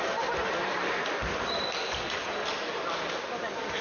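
Celluloid-style table tennis ball clicking off rackets and the table: a handful of sharp, irregular ticks over the murmur of voices in a sports hall.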